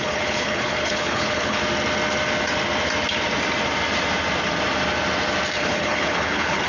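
TOS BU28 universal cylindrical grinder running idle: a steady hum with a faint, even whine and no knocking, with a few faint clicks. The seller presents the wheel head as free of noise and vibration.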